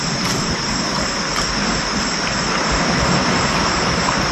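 Night insects chirping steadily, a continuous high, rapidly pulsing trill.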